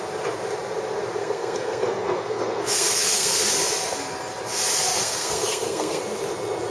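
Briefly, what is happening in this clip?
Hankyu electric train at the platform, giving a steady rumble.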